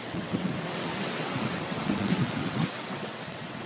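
Open-sea water washing and splashing, with wind buffeting the microphone in uneven gusts.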